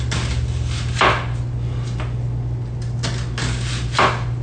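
Kitchen knife slicing thin rounds from a peeled onion and knocking down onto a plastic cutting board: about six separate cuts, the sharpest about a second in and another about four seconds in.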